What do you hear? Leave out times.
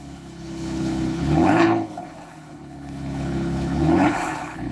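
Kia Stinger's 3.3-litre twin-turbo V6, breathing through downpipes and a Borla cat-back exhaust, idles steadily.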